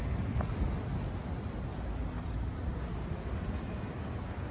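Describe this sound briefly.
City street ambience: a steady low rumble of distant traffic and air.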